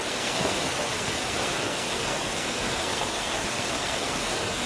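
Steady rush of a fast-flowing, flood-swollen river with a strong current.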